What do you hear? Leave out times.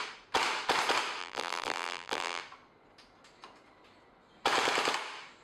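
GHK-based AK74M gas blowback airsoft rifle firing, each shot a sharp crack with the clack of the bolt cycling.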